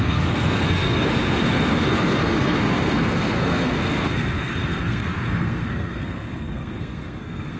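Thunderbird 1's rocket engines firing for liftoff: a loud rushing roar that starts abruptly, with a steady high whine on top. The roar eases off through the second half, and the whine drops slightly in pitch near the end.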